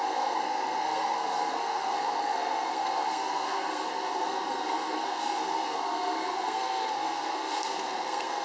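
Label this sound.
mixer machine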